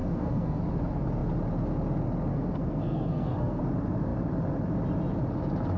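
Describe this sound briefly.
Steady road and engine noise heard inside a moving car's cabin, loud and low.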